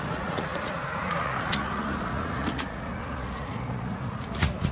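Pickup truck engine idling steadily, heard from inside the cab, with scattered light clicks and rustles as papers are handled.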